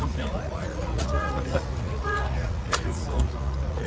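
People talking, over a steady low rumble, with a sharp click about three seconds in.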